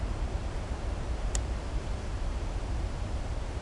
Morasko nature reserve - branch slide
branch of a fallen tree pressed against other tree. nice crackles when the three is moved by wind. (roland r-07 internal mics)
Suchy Las, Poland, 2 September